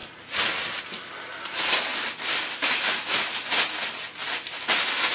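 Plastic packaging bag crinkling and rustling in irregular bursts as it is handled and opened.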